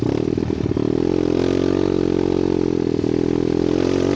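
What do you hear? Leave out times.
Dirt bike engine running under way over rough ground, the revs rising and falling as the throttle opens and closes, with brief drops in between. Rattles and knocks from the bike jolting over rocks and ruts come through on top.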